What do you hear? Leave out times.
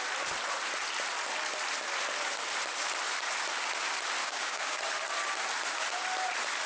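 A large audience applauding steadily.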